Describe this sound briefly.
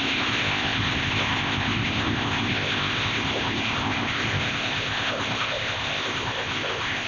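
Steady rushing water noise from the aquarium tanks' water circulation, with a low steady hum underneath.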